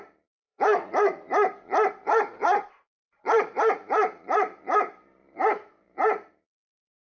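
A young puppy barking at its own reflection in a mirror: about fourteen short, high-pitched barks in quick runs, one, then six, then five, then two more spaced out, stopping well before the end.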